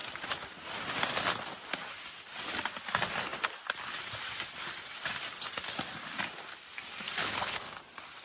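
Leaves and branches rustling and twigs crackling as people push on foot through dense undergrowth, with irregular sharp snaps throughout.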